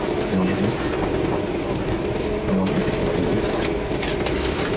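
Epson L120 inkjet printer's mechanism running faintly, with a few light clicks.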